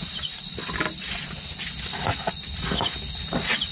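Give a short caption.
Crickets chirring steadily in the night, a thin high continuous trill. Over it come about five sharp clicks and knocks as kitchen things are handled on a slatted bamboo table.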